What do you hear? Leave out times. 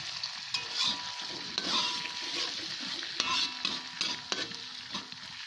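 Chopped seasoning sizzling steadily in hot oil in a metal wok.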